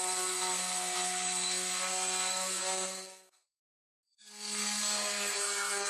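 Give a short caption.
Random orbital sander running on wooden boards with 220-grit paper, a steady motor hum with sanding noise.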